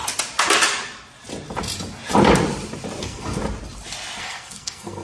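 Knocks and clunks of a new strut being pushed up into its mount, metal against the vehicle body: a few light knocks near the start and one louder clunk about two and a half seconds in.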